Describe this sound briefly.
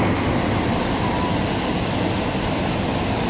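Hot-air balloon's propane burner firing close overhead in one long, loud, steady blast.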